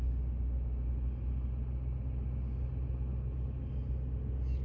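Steady low rumble of a vehicle driving slowly, heard from inside the cab.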